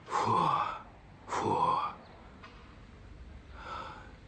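A hungover man groaning twice, about a second apart, as he sits up, then a faint breathy sigh near the end.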